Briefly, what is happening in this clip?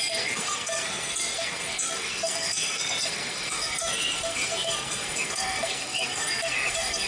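Grazing cattle with a bell clinking on and off, birds chirping, and many short crackling ticks.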